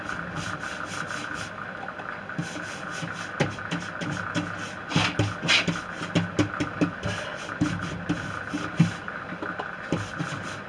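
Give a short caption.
Paste wax being rubbed into stripped pine door panels with a small hand pad: a soft, continuous scrubbing with scattered light knocks and ticks.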